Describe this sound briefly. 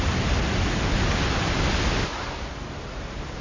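A large waterfall's rushing water, loud and even.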